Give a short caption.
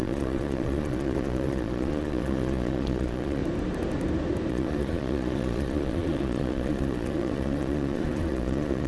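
Steady engine and road noise of a car driving at a constant pace, heard from inside the cabin. It holds an even low hum with no sudden events.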